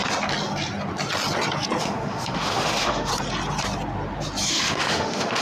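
Paper rustling as a book's pages are leafed through, with scattered small knocks and a low steady hum under it.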